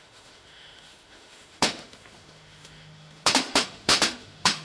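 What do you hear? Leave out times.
Latex balloons popping one after another on a lawn.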